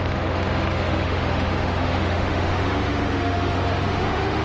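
Paramotor engine and propeller running steadily in flight, loud and close, its pitch dipping slightly and rising again about three and a half seconds in.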